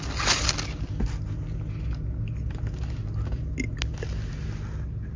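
Paper rustling and light crackling as a crisp fried chicken wing is picked out of a paper-lined basket, loudest about half a second in, followed by a few faint clicks, over a steady low hum.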